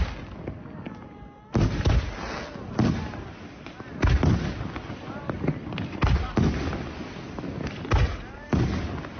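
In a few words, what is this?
fireworks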